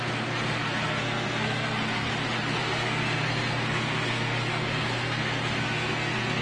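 Grow-tent ventilation fans running, a constant rush of air with a steady low hum beneath it.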